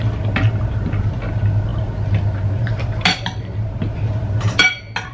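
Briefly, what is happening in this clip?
Metal spoons and forks clinking and scraping against ceramic plates and bowls while food is served and eaten.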